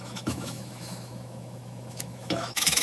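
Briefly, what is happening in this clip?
A hand tool scraping old paint off a metal fan mounting bracket, a rasping scrape in three longer spells with lighter scraping between.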